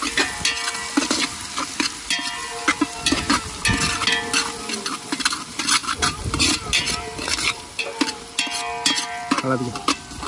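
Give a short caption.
Onion-and-tomato masala being stirred and scraped around a pan as it fries: a fast run of clatters and scrapes over steady sizzling.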